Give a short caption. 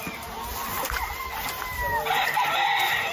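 Roosters crowing from several cages, the calls overlapping and falling in pitch.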